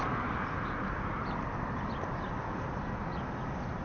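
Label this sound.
ambient noise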